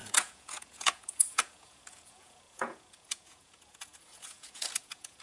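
A string of sharp, separate clicks and taps as a Crucial SO-DIMM memory stick is handled, slid into a Dell Precision M4500's RAM slot and pressed down into its retaining clips.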